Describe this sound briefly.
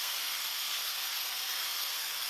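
Angle grinder with a wire cup wheel scouring old paint and rust off a metal bandsaw part clamped in a post vise: a steady, harsh hiss with a faint motor whine.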